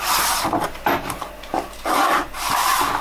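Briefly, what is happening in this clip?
Pencil tracing along the edge of an old boat transom laid on plywood: a continuous scratchy rubbing on the wood, coming in louder surges several times.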